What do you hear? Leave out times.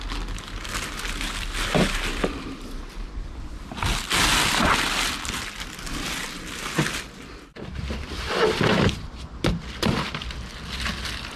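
Plastic wrapping and foam packing sheet rustling and crinkling in irregular bursts as lawnmower parts are lifted out of a cardboard box. A few sharp knocks come from parts bumping the box.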